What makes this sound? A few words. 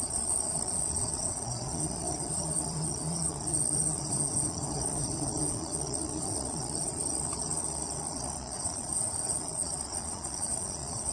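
cricket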